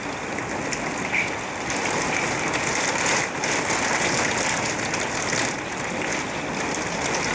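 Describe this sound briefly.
Heavy rain downpour.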